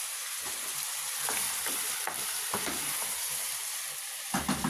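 Stew sizzling in a pot with a steady hiss while being stirred, a utensil clicking against the pot now and then. Near the end comes a quick run of about ten loud knocks against the pot.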